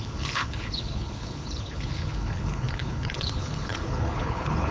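A cat eating dry kibble, a handful of sharp crunches spread through, over a steady low rumble.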